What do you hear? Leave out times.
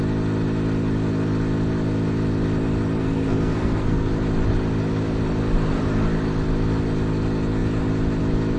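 Dayun Flasher 200 motorcycle engine running at a steady cruise, heard from the rider's seat, its pitch holding nearly level.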